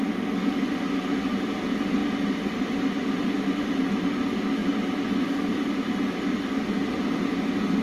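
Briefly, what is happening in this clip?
A white De'Longhi electric kettle is switched on with a click, and after some faint handling knocks it heats loudly with a steady rumble and hiss.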